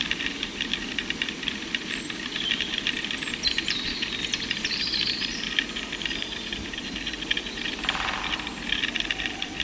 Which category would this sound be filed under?
Soundscapes > Nature